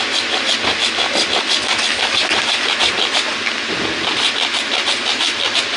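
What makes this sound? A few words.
hacksaw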